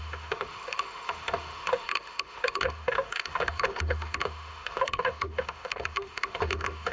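Raindrops dripping and tapping irregularly on a hard surface, several sharp ticks a second, over a low rumble.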